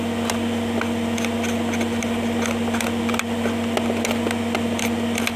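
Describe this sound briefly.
Sped-up time-lapse audio of a knife chopping red potatoes on a plastic cutting board: many quick, irregular clicks of the blade striking the board over a steady hum.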